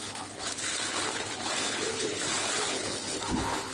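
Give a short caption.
Aluminium foil being unwrapped by hand, crinkling and rustling in a continuous crackle.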